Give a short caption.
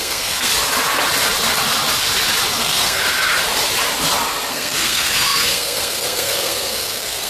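Water spraying from a handheld shower head onto the bottom of a bathtub and its rubber bath mat: a steady hiss of spray that swells briefly now and then.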